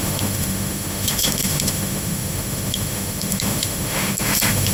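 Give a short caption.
Handling noise from a die-cast toy car being turned over in the fingers: scattered light clicks and taps.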